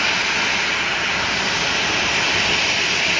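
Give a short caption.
Boeing 737 jet engines running at low taxi power while the airliner taxis, a steady, even jet whine and rush of noise.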